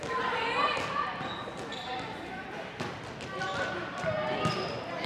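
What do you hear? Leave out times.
Volleyball game in a large gym: volleyballs smacked and bouncing on the court floor.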